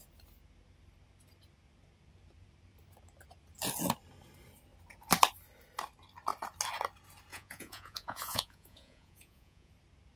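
A small cardboard blind box being opened by hand: a loud scraping tear about four seconds in, a sharp crack about a second later, then a run of short crackles as the flaps and packaging inside are handled.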